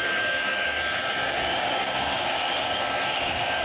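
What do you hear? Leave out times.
Hand-held hair dryer running continuously, a steady whine over its rushing airflow, as it dries a freshly bathed small dog's coat.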